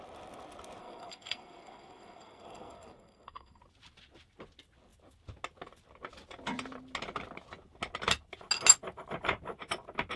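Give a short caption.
Steel parts clicking and clinking as a tapered steel sleeve is handled and fitted into the nose of a milling-machine spindle.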